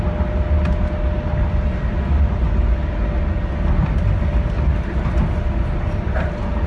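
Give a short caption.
Docklands Light Railway train running, heard from inside at the front window.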